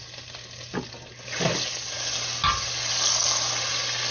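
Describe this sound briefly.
Butter melting and sizzling in a stainless steel frying pan.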